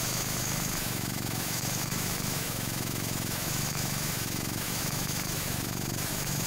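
A domestic cat purring faintly, close to the microphone. The purr comes and goes in stretches of about half a second to a second, with quieter gaps between them.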